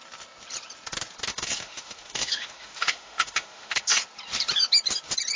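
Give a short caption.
Irregular clicks, knocks and scraping of hand work on a wooden screen door frame as 1x2 wooden battens are pried and pulled off.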